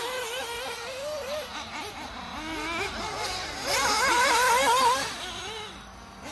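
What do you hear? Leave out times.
Mugen Seiki MBX8 1/8-scale buggy's Bullitt B221 nitro engine revving up and down as it laps the track. The high, buzzing engine note keeps rising and falling, and swells loudest several times as the buggy passes close.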